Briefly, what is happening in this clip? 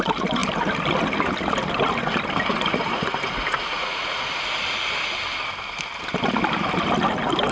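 Scuba diver's regulator breathing underwater: stretches of hiss alternate with longer stretches of bubbling exhaust, over several breaths.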